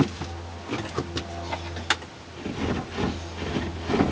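A small 50-watt solar panel being handled and shifted against a wooden ledge: scattered light knocks and clicks, one sharp click about two seconds in and a louder knock near the end.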